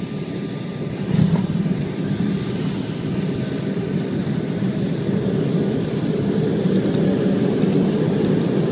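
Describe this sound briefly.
Jet airliner cabin noise during landing: a steady rumble of engines and airflow.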